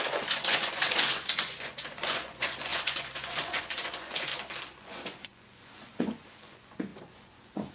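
Anti-static plastic bag crinkling and rustling as a computer motherboard is slid out of it: dense crackling for about five seconds, then a few separate light taps.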